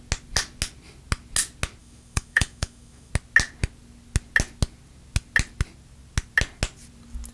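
Hand claps in a sixteenth-eighth-sixteenth rhythm figure over a metronome clicking once a second at 60 beats per minute.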